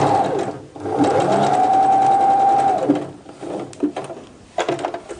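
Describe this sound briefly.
Domestic electric sewing machine top-stitching fabric. It runs in three bursts.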